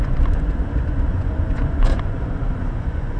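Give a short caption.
Steady low rumble of road and engine noise from a car driving, heard from inside the cabin through a dashcam's microphone.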